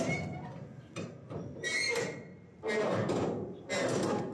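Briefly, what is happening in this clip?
Cargo tie-down strap on a flatbed trailer being ratcheted tight with a winch bar: a series of rasping strokes.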